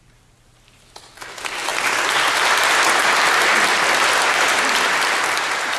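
Audience applauding after a short hush. The clapping starts about a second in, swells quickly to a full, steady level, and begins to ease off near the end.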